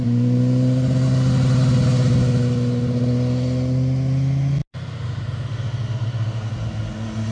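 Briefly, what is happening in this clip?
Motorcycles passing on a winding road, engines revving and changing pitch through the bends, first a sport bike.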